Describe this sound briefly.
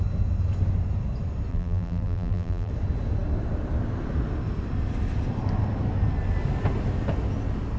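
Freight train's boxcars and covered hoppers rolling past on the rails, a steady low rumble.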